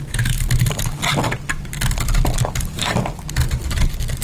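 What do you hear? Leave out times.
A utility knife blade cutting thin plates off a bar of dry, brittle soap: many quick, crisp cracks and crunches as the soap breaks away.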